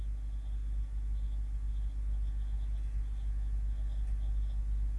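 Steady low background rumble, with no speech.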